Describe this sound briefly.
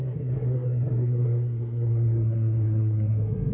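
Dodge Challenger SXT's V6 engine heard from inside the cabin, running steadily at moderate speed.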